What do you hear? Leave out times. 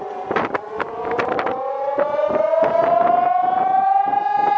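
Civil defense air raid siren on a police-station tower, wailing.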